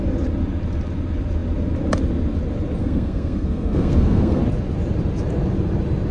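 Steady low rumble of a car driving slowly along a street: engine and tyre noise.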